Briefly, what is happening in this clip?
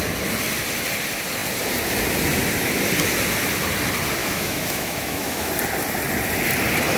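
Sea surf breaking and washing up the beach, swelling and easing, with wind buffeting the microphone.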